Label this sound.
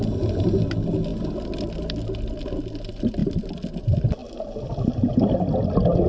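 scuba bubbles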